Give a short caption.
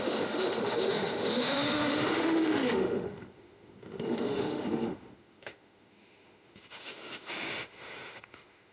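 Model train's small electric motor whirring as it hauls coaches along the track, in several spells with the pitch rising and falling as the speed changes, with scattered clicks.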